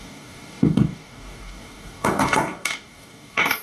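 Small steel jig parts and pins being handled and set down on a wooden bench: light clinks and clicks, a couple about half a second in, a quick run of three or four after two seconds, and a few more near the end.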